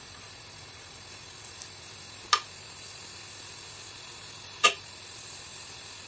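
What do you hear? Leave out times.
An LPG gas torch hisses steadily while heating an aluminium casting for welding, with a few sharp pops and crackles at the flame.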